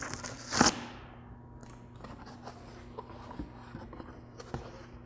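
Taped cardboard carton being opened by hand: one short, loud rip about a second in as the top flaps are pulled apart, then soft rustling and light knocks of cardboard.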